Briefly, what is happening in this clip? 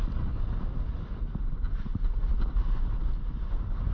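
Wind rushing over the microphone on a fast ski descent, a heavy low buffeting.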